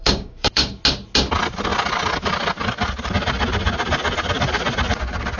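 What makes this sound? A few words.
hand saw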